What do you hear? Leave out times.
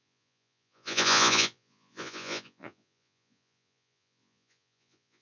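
A deck of cards being riffle-shuffled.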